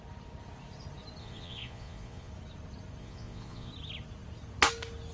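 A single sharp air-rifle shot about four and a half seconds in, followed by a brief ringing tone. Before it, a small bird repeats a short falling chirp about every two seconds.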